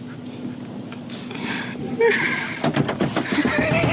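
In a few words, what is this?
bodies moving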